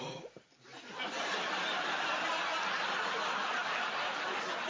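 Studio audience laughing, swelling in about a second in and holding steady as a dense crowd laugh.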